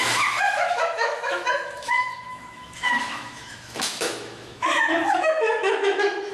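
A person laughing in high-pitched bursts, with one sharp click about three and a half seconds in.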